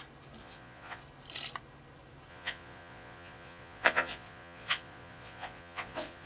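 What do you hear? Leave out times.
Wooden chopsticks clicking and tapping against a metal pot as sliced vegetables are placed into it.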